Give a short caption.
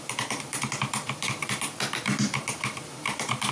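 Typing on a Machenike K500F-B81 gasket-mount mechanical keyboard with GR-Ice linear switches and transparent keycaps: a quick, uneven run of key clacks with a few short pauses.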